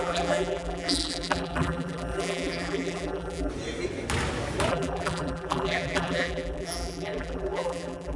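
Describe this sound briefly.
Echoing gym ambience during a basketball game.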